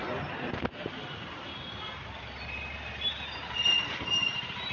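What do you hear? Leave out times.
Busy city street noise: motorbike and other traffic running, with people talking and a few short high tones.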